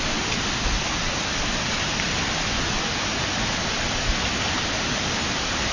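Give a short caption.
A waterfall's steady rush of falling and splashing water, an even hiss across all pitches.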